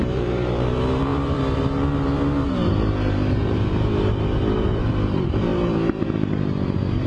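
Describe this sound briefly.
Motorcycle engine running continuously.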